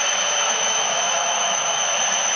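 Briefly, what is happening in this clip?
A Shinkansen train running slowly along an underground station platform.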